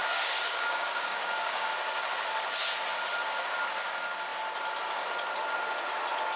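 Passenger coaches of a Class 67 diesel-hauled train rolling past close by, with a steady whine running under the rumble and two short hisses, about half a second and three seconds in.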